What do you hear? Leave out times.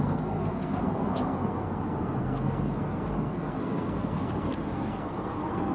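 Steady road traffic noise, an even hum of passing cars with no single event standing out.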